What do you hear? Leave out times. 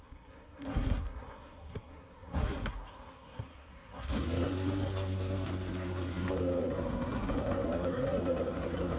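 Arctic Cat snowmobile's two-stroke engine being recoil-started: two short pulls turn it over without catching.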